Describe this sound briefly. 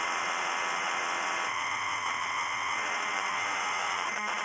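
ZX Spectrum-style cassette data loading sound.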